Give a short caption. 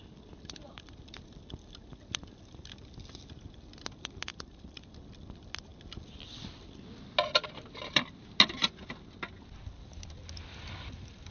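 Wood campfire of split kindling and sticks burning.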